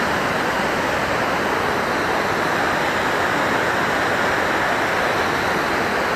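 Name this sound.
stream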